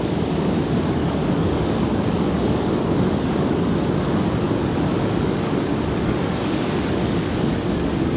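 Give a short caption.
Ocean surf breaking and washing up a sandy beach: a steady, unbroken wash of waves.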